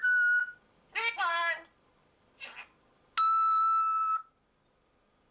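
African grey parrot mimicking a microwave oven's beep: a short beep, a brief speech-like call, then a longer held beep of about a second.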